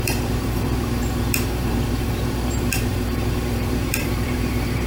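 Five faint computer mouse clicks, roughly one every second and a quarter, over a low steady hum.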